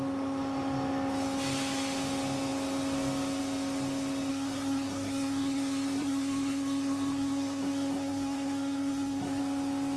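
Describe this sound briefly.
Small drum coffee roaster running.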